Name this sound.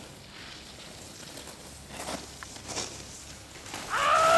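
yell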